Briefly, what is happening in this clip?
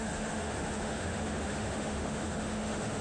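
4YZ-6 corn combine harvester running, its engine and header drives making a loud, steady mechanical drone with a constant hum and a thin high whine over it.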